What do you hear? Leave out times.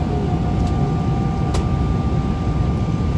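Airliner cabin noise in flight: the steady low roar of the engines and air rushing past the fuselage.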